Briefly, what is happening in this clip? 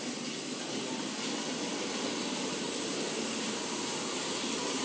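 Model freight train running past on layout track, headed by a BR 44 model steam locomotive and pushed by a BR 85 model.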